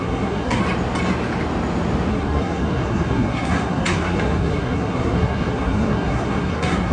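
A few light clinks of kitchenware as a plate is finished: around half a second in, around three and a half seconds in and near the end. A steady low kitchen hum runs underneath.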